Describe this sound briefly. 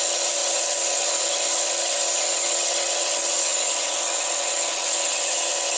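Petrol car engine running steadily while carbon-cleaner fluid is fed into it from a canister, with a steady hiss over the engine note.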